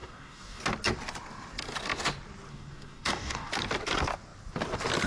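Irregular knocks and thumps on a plastic Pelican kayak's deck and hull as a freshly landed smallmouth bass flops and is handled on board.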